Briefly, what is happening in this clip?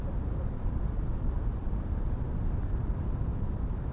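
Steady, loud rushing noise, heaviest in the low end, with no distinct events.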